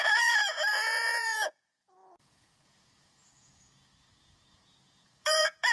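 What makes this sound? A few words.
rooster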